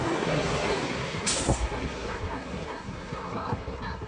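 Street traffic going by, a steady rumble with one short, sharp hiss about one and a half seconds in. Voices murmur faintly in the second half.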